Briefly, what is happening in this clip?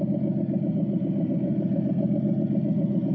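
Model British Rail Class 37 diesel locomotive on a garden railway, running with a steady, even engine sound that grows slowly louder as it comes closer.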